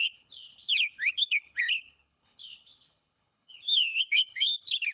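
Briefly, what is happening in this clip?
Black-breasted Oriental magpie-robin singing.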